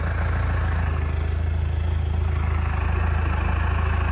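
Engine of an old rough-terrain forklift running at a steady idle.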